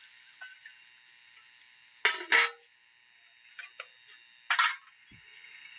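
Aluminium lid set down on a cooking pot with two quick metal clanks, followed a couple of seconds later by another metallic clank, over a steady faint hiss.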